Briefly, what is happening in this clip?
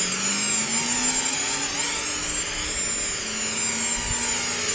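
Toy quadcopter's small motors and propellers whining in flight, the pitch wavering as the rotor speeds change.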